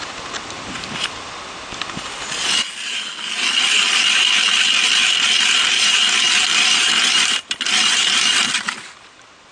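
Hand ice auger's steel blades cutting into lake ice: a scraping grind that grows loud about three seconds in, with a steady high ringing tone over it, and stops about nine seconds in. A couple of sharp knocks follow near the end.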